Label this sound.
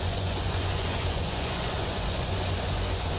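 spray gun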